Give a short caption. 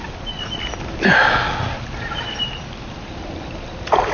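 Rain falling steadily on a pond.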